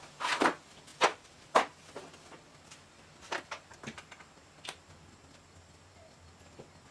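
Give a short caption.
Wooden boards knocking and clattering as they are handled on a miter saw and its stand: a handful of sharp knocks.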